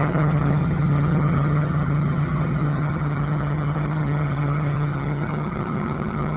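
Cummins ISL inline-six diesel idling steadily during a parked exhaust regeneration. Its low, even hum fades about five and a half seconds in.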